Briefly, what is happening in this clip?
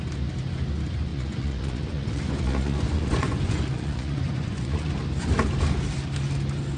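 A Detroit Diesel 8V92TA two-stroke turbocharged V8 pulling the bus down the road, heard from inside the cab as a steady low drone.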